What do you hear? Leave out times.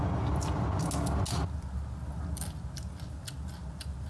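Crisp melinjo crackers (emping) crunching as they are bitten and chewed close to the microphone.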